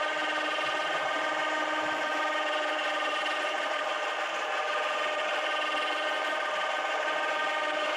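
Boat winch running with a steady, unchanging whine, paying out the steel cable that lowers a fiberglass boat down a roller ramp into the water.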